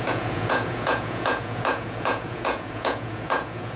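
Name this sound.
hammer on anvil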